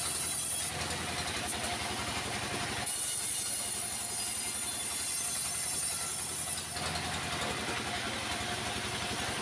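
Band sawmill running with its blade cutting through a slab of log as it is pushed through by hand. The sound is continuous and loud, with a steady low pulsing underneath, and its hiss drops about half a second in, comes back about two and a half seconds in and drops again about six and a half seconds in.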